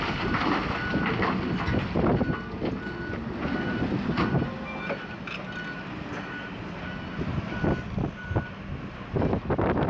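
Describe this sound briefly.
Cat 980C wheel loader's diesel engine working hard as it lifts and dumps a bucket of blasted rock.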